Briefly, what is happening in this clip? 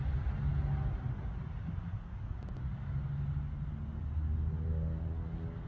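Steady low engine rumble.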